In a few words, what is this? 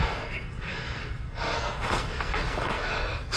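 breathing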